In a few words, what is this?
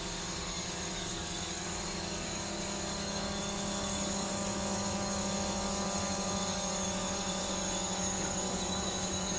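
drone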